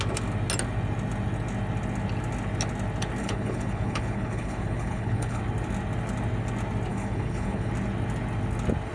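Split air conditioner's outdoor compressor running with a steady hum during a refrigerant pump-down, as the small high-side (liquid line) service valve is being closed, with a few sharp clicks. The refrigerant can be heard straining, 'complaining', against the closing valve.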